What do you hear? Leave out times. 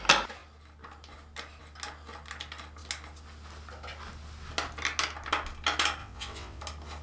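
Light clicks and clinks of steel bolts with top hat washers being pushed through a plastic fender plate and started by hand.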